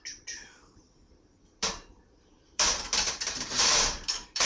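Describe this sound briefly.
Cast iron skillet lid knocking against the pan and an electric stove's coil burners. A few sharp clanks.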